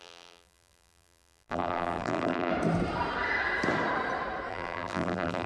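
Padel ball struck by rackets during a doubles rally in a large indoor hall: about four sharp hits with some echo, over the room's noise and players' voices. It starts suddenly about two seconds in, after a short silence.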